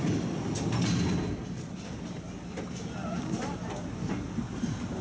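Classic two-axle electric tram on the move, its steel wheels rumbling steadily on the rails with irregular clicks and knocks from the track, and faint voices under it.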